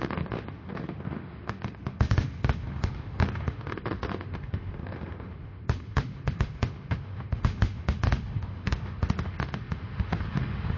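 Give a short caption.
Aerial fireworks display: a rapid, irregular barrage of bangs and crackles from shells bursting overhead.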